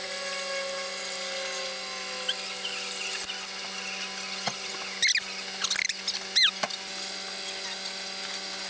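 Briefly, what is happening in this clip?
Sped-up recording of a 4x4's engine running while it pulls a boat trailer up a slipway, heard as a steady high-pitched whine.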